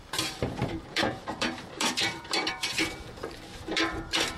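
Spatula stirring raw French fries in an air fryer basket: irregular knocks and scrapes against the basket, a few a second, with the fries rustling and clattering.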